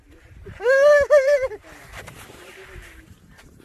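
A person lets out a loud, high-pitched wordless shout lasting about a second while sliding down a snow slope. It is followed by a fainter rushing scrape of snow.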